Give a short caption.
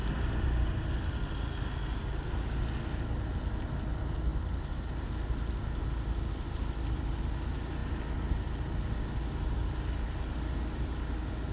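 Steady rumble of a vehicle on the move: engine and road noise, even throughout.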